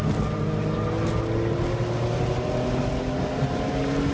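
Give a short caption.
2003 BMW M3's inline-six engine heard from inside the cabin on track, its pitch climbing under acceleration and falling back as the car slows for corners, several times over. Steady road and wind noise runs underneath.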